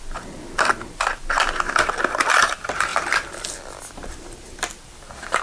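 Small plastic parts clicking and tapping as they are picked up and set down on a hard tabletop, with some rustling of packaging around the middle.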